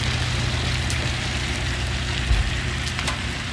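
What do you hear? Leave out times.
Ford F-150 pickup towing a travel trailer at a crawl: a low engine hum with tyres crackling over grit on the road, slowly fading as it pulls away.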